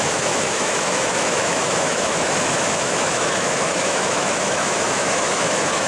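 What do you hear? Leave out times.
Steady loud rush of a large waterfall.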